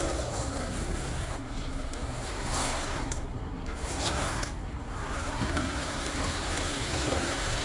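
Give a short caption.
Märklin 81701 Z-scale model steam tank locomotive running around the track with its freight wagons: the small electric motor whirs and the wheels rattle over the rails.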